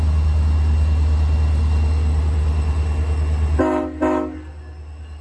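CSX diesel freight locomotive passing close with a loud, steady low rumble, then its air horn sounds two short blasts about four seconds in, a horn salute; the rumble falls away after the blasts.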